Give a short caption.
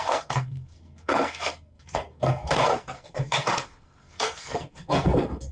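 O-Pee-Chee Platinum hockey card packs being handled and torn open, their wrappers crinkling and tearing in a run of short, irregular rustles.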